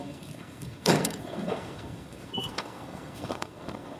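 One sharp thump about a second in, followed by a few fainter clicks and knocks.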